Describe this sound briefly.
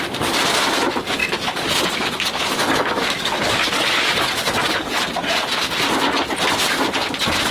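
Wide brush scrubbing and slapping acrylic paint onto a large canvas, sped up into a dense, continuous crackling clatter.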